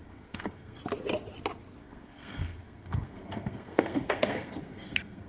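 A cup taken down from a kitchen cabinet and the cap twisted off a plastic juice bottle: a string of short clicks and knocks, loudest in a cluster about three and a half seconds in.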